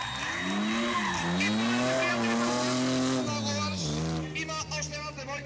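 A drift car's engine revs hard while its tyres squeal through a sideways slide. The pitch climbs, dips once, then is held high for over a second before falling back to a steadier lower note about four seconds in.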